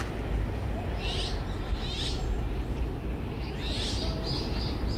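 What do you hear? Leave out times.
Small birds chirping in the woods.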